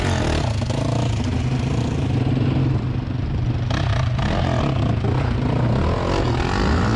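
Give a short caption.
Sport quad engine running under throttle, its pitch rising and falling a little as the throttle changes.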